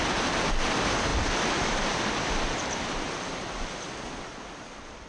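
Steady rushing of a mountain stream, fading out gradually toward the end, with a few low thumps in the first second and a half.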